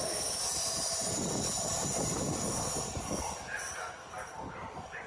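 C20 metro train pulling away into the tunnel, its wheels rumbling with a thin high squeal, the sound fading steadily as it goes.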